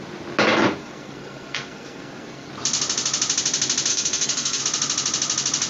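A sharp knock about half a second in as the electric kettle is set down on the counter, with a lighter tap a second later. Then a gas hob's spark igniter clicks rapidly and evenly for about three seconds and stops once the burner lights.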